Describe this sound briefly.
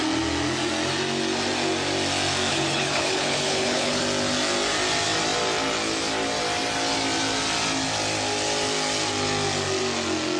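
Pulling pickup truck's engine running loud at high revs under full load as it drags a weight-transfer sled.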